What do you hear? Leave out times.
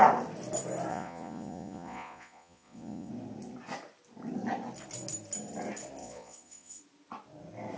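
Dogs growling in play while tugging on a rope toy, in repeated bouts with short breaks between them.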